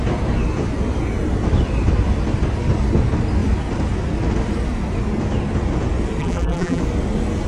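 Grove TM1500 truck crane's diesel engine running steadily: a continuous low drone with a faint steady hum over it.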